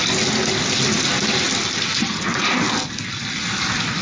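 Tap water running into a bathroom sink while a head of hair is washed under it, the flow growing quieter about three seconds in.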